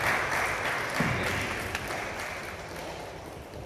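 A small group applauding, the clapping loudest at first and dying away gradually.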